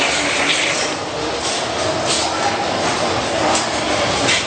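Ghost train ride car rolling along its track, rattling and clattering, with irregular clicks and knocks over a steady rumble.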